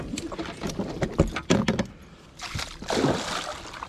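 Hooked pike thrashing at the surface beside a kayak. A burst of splashing comes about three seconds in, after a run of quick clicks and knocks.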